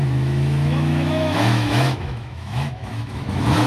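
Monster truck engine running hard, then revved in short repeated bursts from about two seconds in, the pitch rising and falling with each blip of the throttle as the truck pulls a wheelie.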